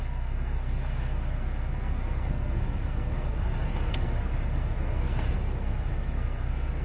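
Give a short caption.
Van engine idling, heard from inside the cabin as a steady low rumble, with a couple of soft hisses over it.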